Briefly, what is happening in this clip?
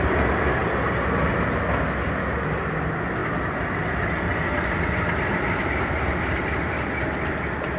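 Alco C424 and C430 diesel locomotives, with their 251-series engines running, passing slowly with a freight train, with the wheels sounding on the rails. The sound is steady and continuous, growing slightly louder as the units come level.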